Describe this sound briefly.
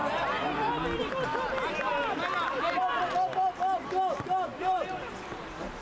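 Several voices shouting and calling over each other at a football match.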